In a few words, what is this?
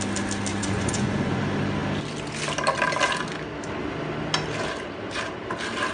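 spatula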